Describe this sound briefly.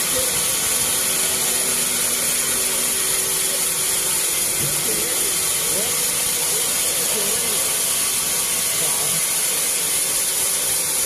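Haita band sawmill ripping a teak log into thin boards.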